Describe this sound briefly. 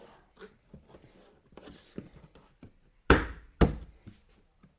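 Hands working rubber weather trim onto a car's body panel: faint rustling and small clicks.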